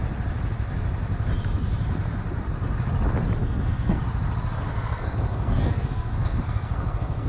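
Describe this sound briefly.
Motorcycle engine running steadily as the bike rides slowly along a road, a constant low rumble mixed with wind buffeting the microphone.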